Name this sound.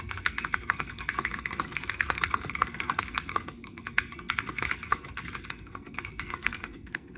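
mechanical keyboard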